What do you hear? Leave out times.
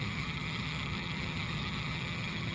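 Single-engine floatplane's piston engine and propeller droning steadily, heard from inside the cabin, with a haze of airflow noise over it.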